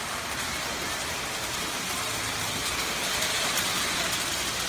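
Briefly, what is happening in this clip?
Steady rushing background noise with faint, distant voices now and then.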